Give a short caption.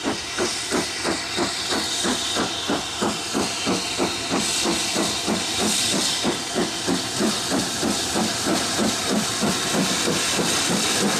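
BR Standard Class 7 Pacific steam locomotive 70000 Britannia working past.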